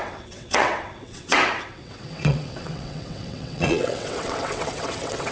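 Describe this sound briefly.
Kitchen knife cutting daikon radish on a bamboo cutting board, about ten sharp knocks.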